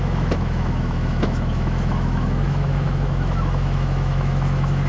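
Diesel engine of heavy earthmoving equipment running steadily, its note shifting about halfway through, with a couple of sharp knocks in the first two seconds.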